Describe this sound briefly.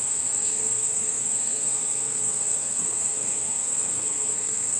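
Steady high-pitched chorus of insects shrilling without a break, with a few faint clicks from a rifle scope being handled.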